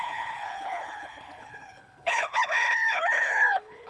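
Gamecock stags crowing: one fainter, more distant crow, then a loud close crow starting about two seconds in and lasting about a second and a half.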